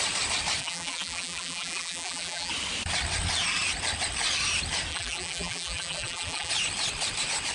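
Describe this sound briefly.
Electric angle grinder with a sanding disc running against hardwood: a steady high motor whine over a rough, rapid rasping as the disc sands the carved surface.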